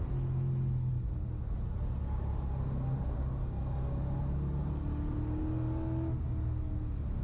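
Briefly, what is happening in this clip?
Mazda Miata race car's swapped GM LS V8, heard from inside the cabin while lapping hard: the engine revs repeatedly rise under acceleration and fall away on shifts and braking, several times over.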